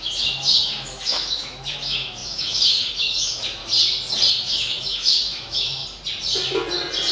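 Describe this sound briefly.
Small birds chirping rapidly and continuously.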